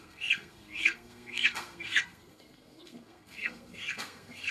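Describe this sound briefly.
A cow mooing.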